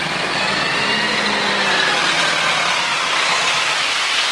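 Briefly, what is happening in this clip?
A 1996 NovaBus RTS-06 diesel transit bus pulls away and drives off over slushy road.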